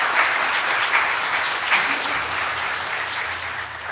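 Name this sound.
crowd applause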